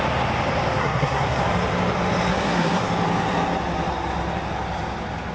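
Loud, steady noise of a passing vehicle with a low engine hum, at its loudest through the middle and easing off near the end.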